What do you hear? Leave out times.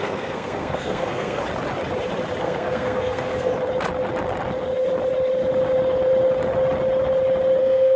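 SuperVia Série 400 electric multiple-unit train running along the line, with the rumble of wheels on rail and a steady whine that climbs slowly in pitch as it gathers speed.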